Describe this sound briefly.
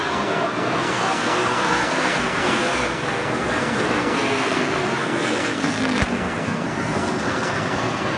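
A pack of late model stock cars racing with their V8 engines at full throttle.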